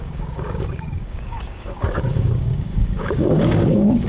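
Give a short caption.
Lionesses growling in a dominance clash.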